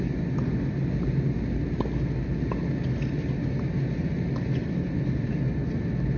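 Steady low outdoor rumble with a thin constant hum above it. Faint, sharp ticks of tennis rackets striking the ball and the ball bouncing on the hard court come now and then from a doubles rally across the court.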